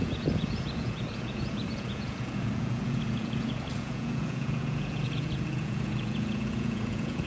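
Steady low hum of an idling engine, with quick chirps of birds repeating in runs over the top.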